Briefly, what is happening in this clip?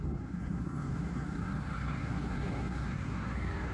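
Portable gasoline generator engine running steadily while powering a whole house's circuits, growing louder as it is approached.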